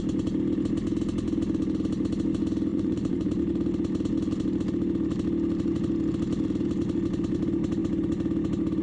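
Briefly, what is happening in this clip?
Dirt bike engine running as the bike is ridden.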